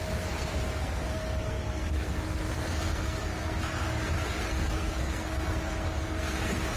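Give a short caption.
Wind rumbling on the microphone over outboard-boat motors running on the water.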